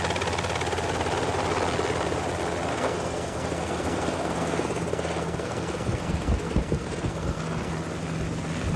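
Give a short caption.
Enstrom piston helicopter.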